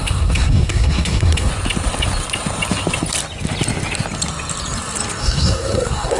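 Pony's hoofbeats in a sand arena, soft thuds with scattered sharp clicks. A pigeon starts cooing about five and a half seconds in.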